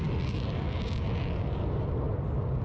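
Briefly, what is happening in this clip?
Military fast jet's engines heard from the ground as it flies past: a loud, steady, deep rumble.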